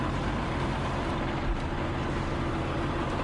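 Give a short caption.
Motor grader's engine running steadily as the machine works across a dirt field with its blade down.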